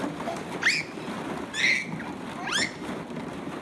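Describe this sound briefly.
Hollow plastic ball-pit balls clattering and rustling against each other and the plastic wading pool as a toddler churns them with his hands.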